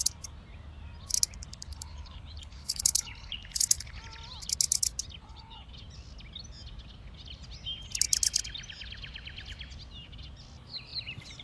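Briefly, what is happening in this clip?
Migratory locusts (Locusta migratoria) stridulating by rubbing the hind legs against the forewings.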